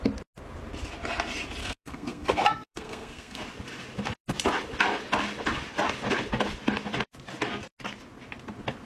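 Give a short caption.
Liquid cleaners being poured and squeezed from plastic bottles into the water of a toilet bowl, splashing and gurgling.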